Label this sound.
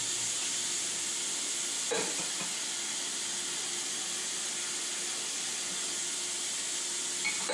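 water tap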